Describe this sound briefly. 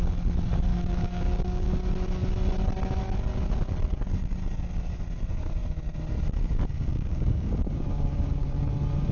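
In-car sound of a 1967 Datsun 2000 roadster's 2.0-litre four-cylinder engine at racing speed.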